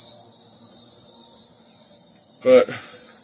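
Steady high-pitched chorus of insects, crickets or similar, shrilling without pause, with a single spoken word about three quarters of the way through.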